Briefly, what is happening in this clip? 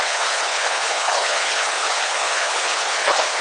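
Steady rush of flowing river water, an even hiss with no low rumble, broken only by a few faint ticks.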